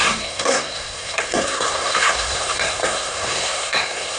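Potato cubes sizzling in hot oil in a pressure cooker while a spoon stirs them, with several sharp clacks and scrapes of the spoon against the pot.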